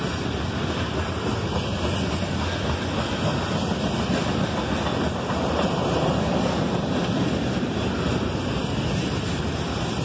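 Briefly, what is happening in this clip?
Freight cars (covered hoppers, a tank car and gondolas) rolling past on steel wheels.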